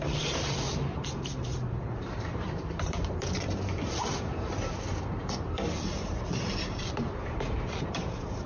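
A window screen's frame rubbing and scraping against the window frame as it is worked loose, with scattered small clicks and one sharper click about five and a half seconds in.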